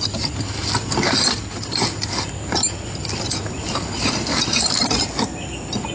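Irregular metallic clicks, taps and small rattles from hands and a tool working on the top of a stopped Stihl 070 chainsaw; the engine is not running.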